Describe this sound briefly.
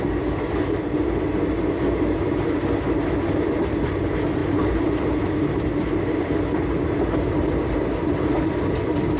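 Indian Railways express passenger train running at speed, heard from an open coach doorway: a steady rumble of wheels on the rails with faint clicks.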